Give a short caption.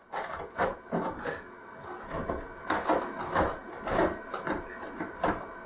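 Plastic clips on an LCD TV's front bezel clicking and snapping loose as the bezel is prised off by hand, with irregular plastic clicks and rattles throughout.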